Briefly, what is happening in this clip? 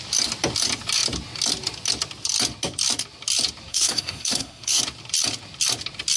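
Hand ratchet wrench clicking as it runs down the bolts of a front wheel hub assembly.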